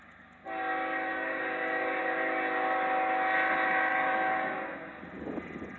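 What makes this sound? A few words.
train horn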